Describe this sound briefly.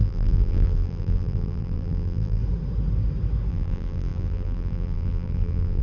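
Car driving on a city street, heard from inside the car: a steady low rumble of road and engine noise.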